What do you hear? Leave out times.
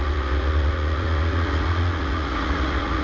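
Go-kart engine heard from on board, its revs climbing and falling again and again as the kart goes through the corners. A heavy low rumble runs underneath.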